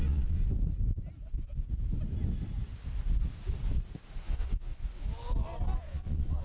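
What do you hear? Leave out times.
Wind buffeting the microphone with a heavy low rumble throughout.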